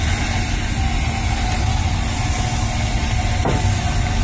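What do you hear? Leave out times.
Small diesel engine of a water-well drilling rig running as a steady low rumble.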